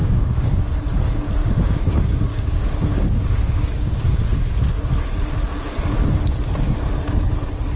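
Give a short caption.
Wind buffeting the microphone on a fast mountain-bike descent, over a steady rumble and scattered knocks and rattles from the bike rolling over rough trail.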